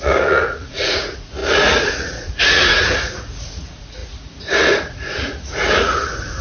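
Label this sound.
breathing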